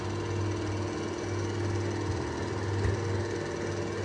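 Yilmaz FR 226 copy router's electric motor running steadily with no workpiece, a constant machine hum with a steady whine.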